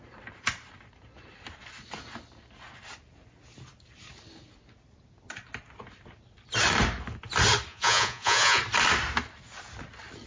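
Cordless drill-driver driving a screw through a plastic hubcap into a PVC connector, run in about five short bursts over two and a half seconds starting about six and a half seconds in, after a stretch of faint handling clicks.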